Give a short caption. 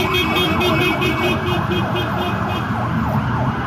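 Vehicle sirens wailing, rising and falling slowly in pitch, with more than one siren overlapping, over the running of passing traffic.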